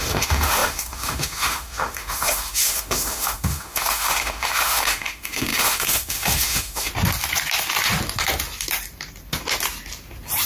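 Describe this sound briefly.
Coloured paper crinkling and rustling as it is folded and creased by hand into a paper airplane, in quick irregular crackles with short pauses.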